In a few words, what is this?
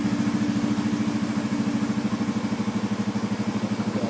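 motorcycle engine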